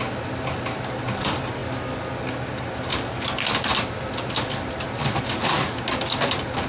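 Metal surgical instruments clicking and clinking against a wire mesh instrument basket as they are handled and set in, in irregular clusters of sharp clicks, with one louder clack near the end.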